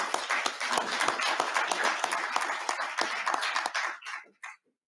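Audience applauding with many hands clapping. The clapping dies away about four seconds in, with a few last claps.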